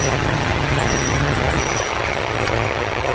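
Steady outdoor background noise with a few short, high-pitched bird chirps.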